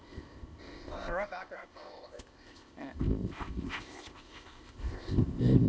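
Feet and hands thudding heavily against a plywood parkour wall near the end as a runner dashes over it.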